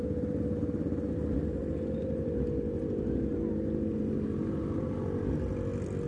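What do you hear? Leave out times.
Kawasaki Z750's inline-four engine running steadily as the bike rides along, picked up close by the bike's own camera.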